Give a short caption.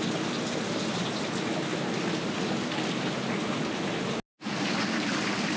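Heavy rain pouring down steadily on pavement and foliage, a dense, even hiss.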